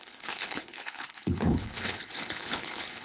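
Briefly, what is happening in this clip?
Crinkling of the plastic cellophane wrapping on a bunch of supermarket flowers as it is handled.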